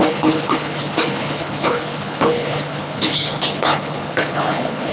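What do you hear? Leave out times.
A watery onion, tomato and green chilli paste hitting hot oil in a kadai, sizzling hard as its water meets the oil.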